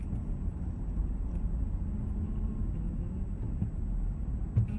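Steady low rumble of a car on the move, engine and road noise as picked up by an in-car dashcam, with a faint high whine and a single thump near the end.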